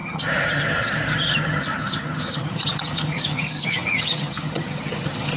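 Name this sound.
birds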